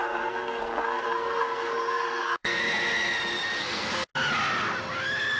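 Eerie film-soundtrack tones: shrill, sustained and wavering, with a pitch slide near the end. The sound is cut off abruptly twice, then stops dead.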